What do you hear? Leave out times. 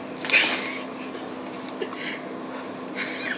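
Crinkling of a snack bag as a hand reaches in.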